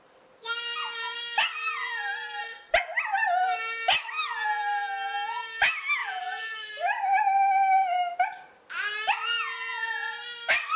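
Welsh terrier howling in long calls that waver up and down in pitch, breaking into whimpering yips, with a short pause near the end. A few sharp clicks fall between the howls.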